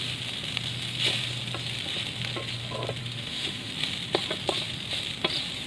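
Fried rice sizzling in a wok over a wood fire while a spatula stirs and scrapes it, with a few sharp clinks of the spatula against the pan in the second half.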